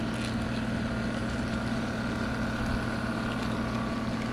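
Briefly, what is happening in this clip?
HO-scale model passenger train running past on the layout track: a steady electric hum with the rolling of its wheels on the rails. A few faint clicks come through.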